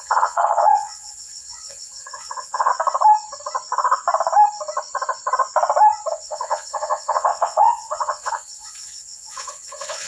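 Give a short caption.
White-breasted waterhen (ruak-ruak) calling.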